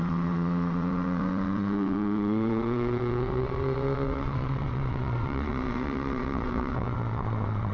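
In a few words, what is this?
motorcycle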